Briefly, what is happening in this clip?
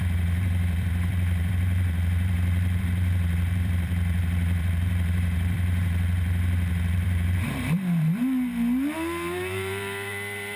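Suzuki GSX-R600 sportbike's inline-four engine held at steady revs while the bike waits for the race start.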